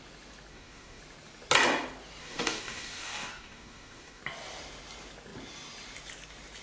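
A kitchen knife set down with a sharp knock on a cutting board, followed by a smaller knock about a second later, then soft sounds of hands handling a raw chicken.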